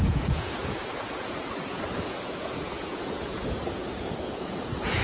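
Wind buffeting the microphone over a steady rushing noise, with heavy low thumps in the first half-second and a brief higher-pitched sound about five seconds in.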